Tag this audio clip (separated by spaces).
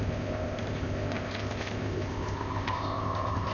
Harbor air field-recording la-rochelle paysage-sonore port the-pontoons-creak vent vent-dans-les-filins voiliers wind